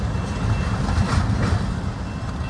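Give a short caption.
Freight train cars rolling past.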